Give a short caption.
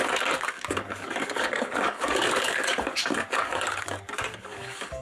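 Plastic rustling and clattering as hands rummage inside the cabinet of a plastic toy barbecue grill.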